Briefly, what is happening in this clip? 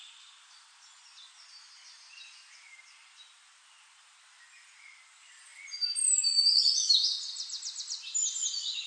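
Birds chirping faintly in the background.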